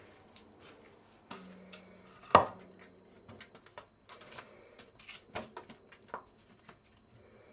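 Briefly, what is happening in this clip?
A cat playing among plastic bottles on a tiled floor: irregular taps, clicks and small clatters.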